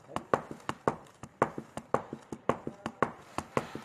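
Hand rubber stamp struck rapidly and repeatedly against an ink pad and a stack of paper slips on a desk, about four to five sharp taps a second in a quick, uneven rhythm.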